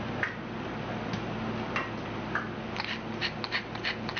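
Pepper mill grinding, a quick run of dry clicks starting about three seconds in, after a few scattered light clicks and taps. A steady low hum runs underneath.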